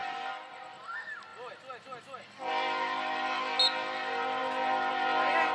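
A horn sounding a steady chord of several notes: a short blast at the start, then a long, loud held blast from a little past halfway to the end.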